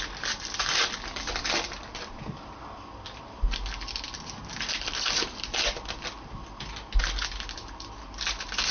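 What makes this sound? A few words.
card pack wrapper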